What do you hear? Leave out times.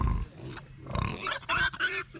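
Wild boars and their striped piglets calling at close range: three short, harsh bursts.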